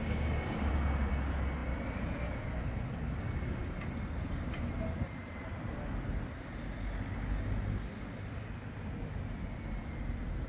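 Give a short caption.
Town-centre street traffic with a double-decker bus passing close by.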